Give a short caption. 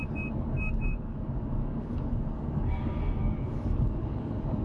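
Car driving at highway speed, its engine and tyre rumble heard from inside the cabin as a steady low drone.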